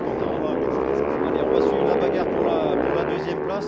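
Several racing motorcycles' engines revving as a pack accelerates past, the pitch climbing and dropping with throttle and gear changes, overlapping engine notes.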